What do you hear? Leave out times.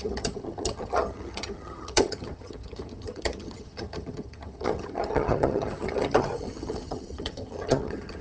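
Hard plastic panels of a Devil Saviour DS-04 Smash transforming robot figure clicking and rubbing as they are folded and pushed into place: irregular sharp clicks and snaps with softer scraping of handling in between.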